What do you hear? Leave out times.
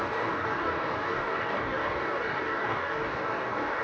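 Ajax gap bed centre lathe running.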